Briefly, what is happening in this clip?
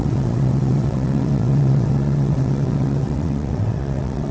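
L5P Duramax 6.6-litre V8 turbo-diesel, deleted and fitted with a 64mm turbo, running.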